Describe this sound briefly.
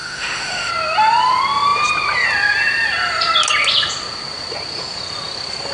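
Coyote pup howls from a predator call.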